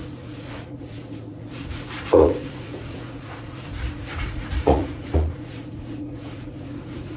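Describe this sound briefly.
A hand sponge rubbing tile sealer onto glazed wall tile in soft, repeated wiping strokes, over a steady low hum.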